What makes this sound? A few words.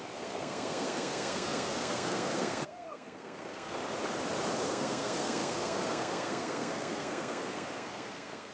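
ocean waves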